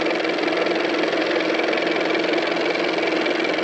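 A machine running steadily with a fast, even rattle over a constant hum, starting abruptly.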